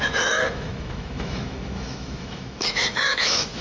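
A woman crying, drawing sharp gasping sobs in two bursts: one at the start and another about three seconds in.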